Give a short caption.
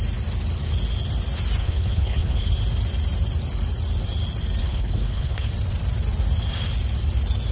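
Insect chorus.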